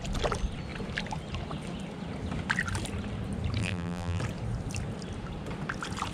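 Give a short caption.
Canoe being paddled: water splashing and dripping with each paddle stroke, as a run of short irregular drips and splashes over a low steady rumble.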